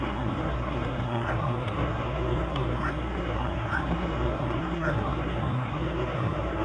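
Short animal calls, repeated about once a second, over a steady background noise with a low hum.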